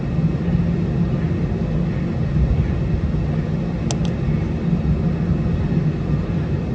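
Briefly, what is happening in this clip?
Steady low hum of a Temperzone OPA 550 package unit's indoor fan blower running, with a few faint clicks from the UC8 control board's push button being pressed.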